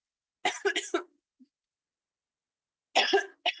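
A woman coughing in two short fits of a few quick coughs each, about a second in and again near the end.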